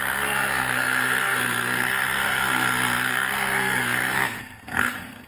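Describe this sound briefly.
Quad ATV engine under way.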